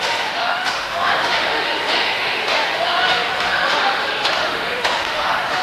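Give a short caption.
Basketball dribbling and bouncing on a hardwood gym floor amid crowd chatter.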